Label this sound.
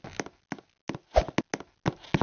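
knocks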